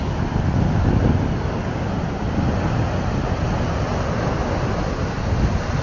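Wind buffeting the microphone over the steady rush of heavy surf breaking against rocks.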